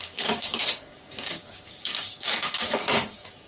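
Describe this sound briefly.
Chocolate bar's foil wrapper crinkling as it is handled, in four crackly bursts with quiet gaps between them.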